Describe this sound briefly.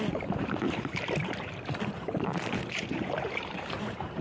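Choppy lake water lapping and splashing against the hull of an inflatable kayak, with wind noise, in a steady irregular wash.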